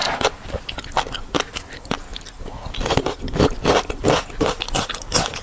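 Close-miked wet chewing of shrimp and fish roe: a rapid, irregular run of small clicks and pops that grows denser and louder about halfway through.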